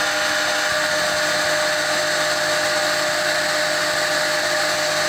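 CNC router spindle running as it mills a groove into Valchromat (dyed MDF board): a loud, steady whine over cutting noise that cuts off abruptly near the end.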